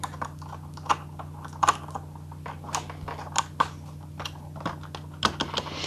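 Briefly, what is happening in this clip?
Scattered light clicks and taps of a small screwdriver and screw probing the mounting holes in the plastic nose of a foam model plane while the motor is lined up inside.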